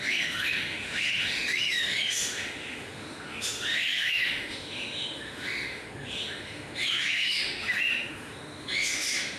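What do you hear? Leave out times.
A flock of caged cockatiels calling and chirping, many short calls overlapping one after another with hardly a pause.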